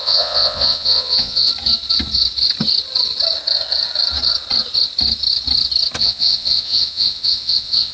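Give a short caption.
An insect chirping in a steady, high-pitched trill of rapid, even pulses.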